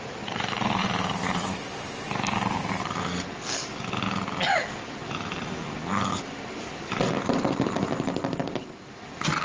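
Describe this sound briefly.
Corgi growling in repeated short bouts when touched, a warning snarl.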